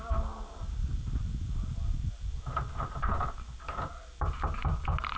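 Handling noise from a hand moving an iPod on a tabletop: rubbing and shuffling with several knocks. The loudest knock comes a little under three and a half seconds in, and a cluster follows near the end.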